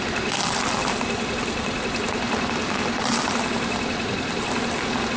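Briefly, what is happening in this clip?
A car tyre rolling slowly over a packet of biscuits and crushing it.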